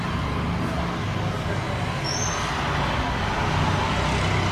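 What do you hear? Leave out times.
Steady low rumble of road traffic.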